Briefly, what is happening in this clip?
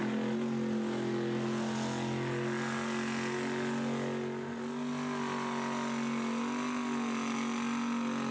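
Mud trucks on big tractor tires running hard through deep mud and water, engines revving loudly.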